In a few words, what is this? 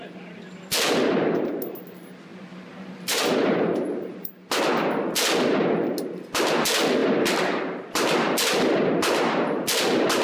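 rifle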